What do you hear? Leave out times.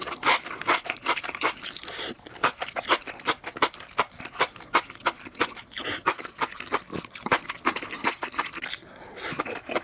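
Close-miked eating of enoki mushrooms in spicy sauce: the strands are drawn into the mouth and chewed, giving many rapid clicks throughout.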